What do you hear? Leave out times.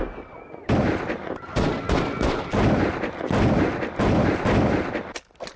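Film gunfight.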